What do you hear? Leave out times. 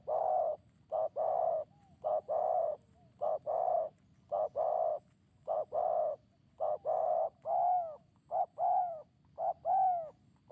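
Spotted doves cooing.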